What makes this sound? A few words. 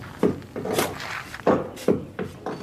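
mortar hoe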